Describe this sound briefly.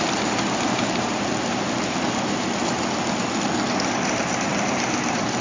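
Weeden Model 8 toy steam engine running fast under steam, its flywheel spinning, with a steady rapid beat too quick to count.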